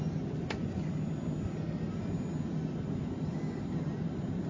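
Boeing 737-300's CFM56 jet engines heard inside the cabin over the wing: a steady low rumble as the airliner taxis onto the runway before the take-off roll. A single sharp click sounds about a second in.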